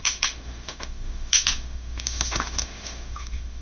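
Paintbrush tapped against pencils to flick watercolor spatters onto the paper: a quick run of light clicks at the start, then a couple of single clicks about one and a half seconds in, with faint handling in between.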